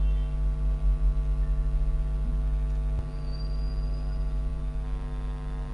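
Steady electrical mains hum: a low buzz with a stack of even overtones that does not change.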